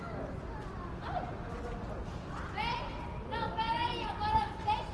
Pl. de la Résistance, Esch-sur-Alzette, Luxemburg - evening ambience
spring evening ambience at Place de la Resistance
(Sony PCM D50)
11 May 2022, 21:25